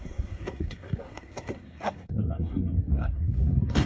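Pneumatic air brakes on a 1/5-scale Skymaster F-16 RC jet being worked on compressed air: a run of short sharp hisses and clicks over the first two seconds, then low rumble.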